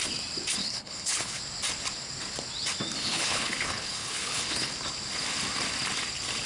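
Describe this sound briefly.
Steady high insect chirring.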